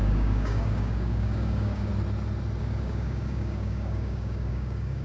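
Diesel engine of a MAN TGS 41.480 tractor unit running under load with a deep, steady drone as the truck drags itself through soft mud, the sound slowly easing off. Two light clicks about a half and one and a half seconds in.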